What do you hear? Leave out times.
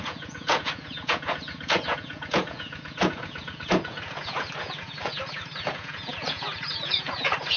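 Long wooden pestle pounding shredded plant stalks in a hollow log mortar.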